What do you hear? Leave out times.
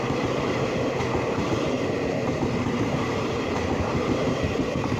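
Taiwan Railway EMU800-series electric multiple unit (EMU851+EMU852) passing close by at speed, its wheels clattering in a rapid clickety-clack over the rail joints.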